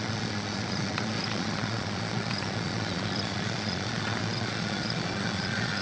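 Steady background hiss with a low hum, and a faint high tick repeating regularly a little under twice a second.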